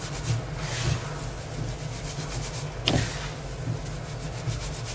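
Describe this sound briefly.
Hands rubbing coarse semolina moistened with melted butter and margarine between the palms in a large bowl: a continuous dry rustling of irregular strokes as the fat is worked into the grain.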